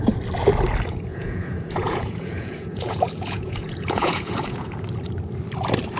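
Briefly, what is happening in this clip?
A hooked bass splashing and thrashing at the water's surface as it is reeled in beside a small plastic fishing boat: irregular splashes and knocks over a steady low rumble.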